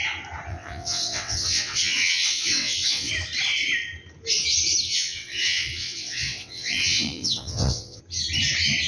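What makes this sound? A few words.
house sparrow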